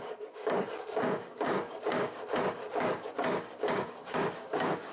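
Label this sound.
rag rubbing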